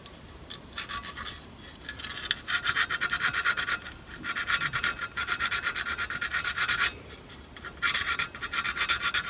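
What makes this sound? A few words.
sandpaper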